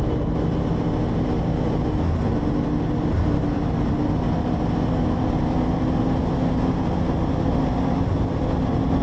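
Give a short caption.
Motorcycle engine running steadily at highway cruising speed, with wind and road noise. The drone holds an even pitch throughout, with no gear changes or revving.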